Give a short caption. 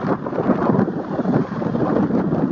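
Roar of the McDonnell Douglas MD-11F's three Pratt & Whitney PW4460 turbofan engines as the jet rolls out after touchdown, heard at a distance, with gusty wind buffeting the microphone throughout.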